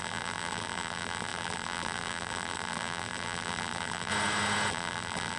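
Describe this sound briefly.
Steady low electrical hum under a constant hiss: room tone.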